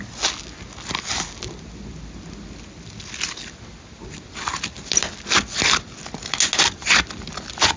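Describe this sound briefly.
Glossy slime being worked by hand, peeled out of its tub and stretched, giving runs of many sharp sticky clicks and crackles with quieter spells between.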